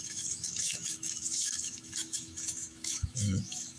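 Strips of fresh coconut palm leaf being folded and woven by hand, giving faint rustling with scattered small clicks. A short murmur from a voice comes about three and a half seconds in.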